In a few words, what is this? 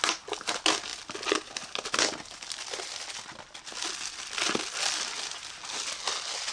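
plastic wrap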